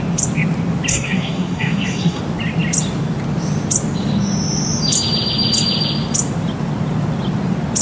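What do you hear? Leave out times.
Bird-like chirps and twittering with sharp, high clicks over a steady low hum.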